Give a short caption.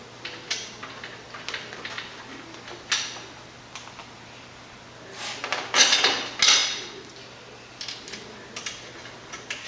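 Handheld power drill run in several squeezes of the trigger, its whine rising and falling in pitch with each one.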